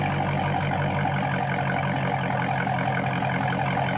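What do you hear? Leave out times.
Dodge Charger Scat Pack's 392 (6.4-litre) HEMI V8 idling steadily, heard from behind the car at the exhaust.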